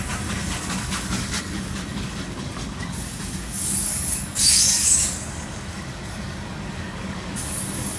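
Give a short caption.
Freight train cars rolling steadily past a grade crossing, heard from inside a car: a continuous low rumble of steel wheels on rail.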